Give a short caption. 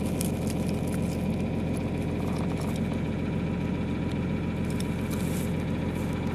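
Tractor engine idling steadily, with faint scattered crackles of dry corn stubble and soil being scraped aside by hand.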